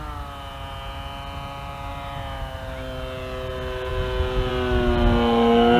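Radio-controlled flying-lawnmower model plane's motor and propeller droning steadily in flight, growing louder over the last few seconds as it makes a low pass close by.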